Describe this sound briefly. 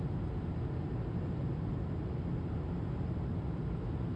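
Steady cabin noise inside an Airbus A220-300 in flight: a low drone from its Pratt & Whitney PW1500G geared turbofan engines mixed with rushing airflow, unchanging throughout.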